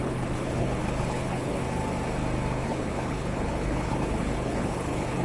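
Steady low hum over an even hiss, with no distinct events.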